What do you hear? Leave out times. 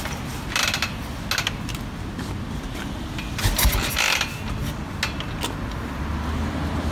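Vintage Harley-Davidson chopper's V-twin being kick-started: repeated kicks on the kick-start lever, each a sharp mechanical clank and ratchet of the kick-start gear, with the engine not yet catching.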